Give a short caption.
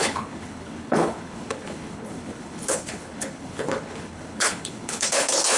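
The hard plastic retail case of a GoPro camera being handled and pried apart.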